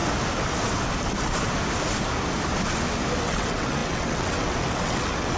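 Fast-flowing Mujib River water rushing and churning over rocks: a steady, unbroken rushing noise.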